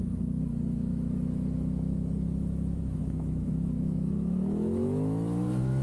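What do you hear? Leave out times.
Aprilia RS660's parallel-twin engine through a low-mounted Mivv Delta Race exhaust, cruising at a steady pitch with small throttle changes.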